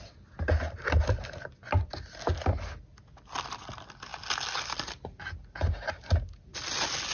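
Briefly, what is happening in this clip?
Unboxing by hand: a cardboard box and its lid handled with light bumps.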